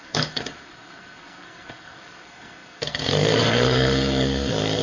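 American cocker spaniel snoring in his sleep: a short snort about half a second in, then one long, loud snore lasting over two seconds.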